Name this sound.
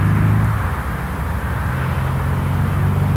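engine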